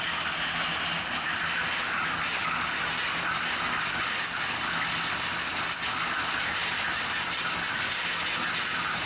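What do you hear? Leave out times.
Concrete mixer machine with a two-pole tower lift running steadily, its engine driving the hoist that hauls the material bucket up the tower.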